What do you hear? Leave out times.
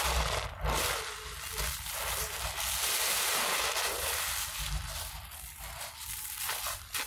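Soap-soaked sponges squeezed by gloved hands.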